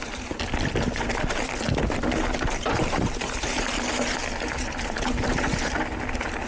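Mountain bike rolling over a rough trail: a steady crunch of tyres with many small knocks and rattles, busiest a couple of seconds in.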